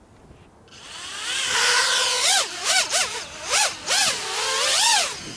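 Brushless motors and propellers of an Eachine Wizard X220S FPV racing quadcopter spinning up about half a second in. The whine rises and then swoops up and down in pitch about six times as the throttle is blipped, and the quad lifts off near the end.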